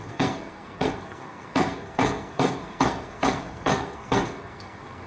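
Power hammer striking a glowing block of high-carbon steel about ten times, roughly two blows a second, each a sharp knock that dies away quickly. The hot steel is being squared and thickened under the hammer. The blows stop about four and a half seconds in.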